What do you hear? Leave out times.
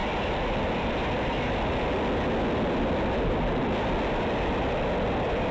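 CSX freight train's cars rolling past: a loud, steady noise of steel wheels running on the rails.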